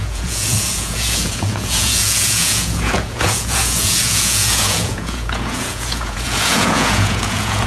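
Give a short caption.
Wet, soap-soaked waffle-textured heart sponge squeezed and wrung by rubber-gloved hands in a basin of lather: squelching squeezes at irregular intervals, with crackling foam.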